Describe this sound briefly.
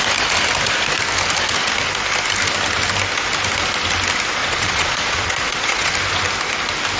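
HO scale model trains rolling on KATO Unitrack: a steady rush of wheels and motors with dense, rapid clicking over the rail joints.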